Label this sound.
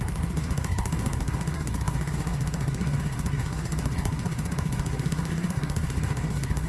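motorcycle engine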